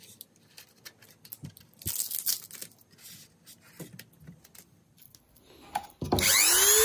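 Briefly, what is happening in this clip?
Irregular scraping, rubbing and clicking of hand work on a part.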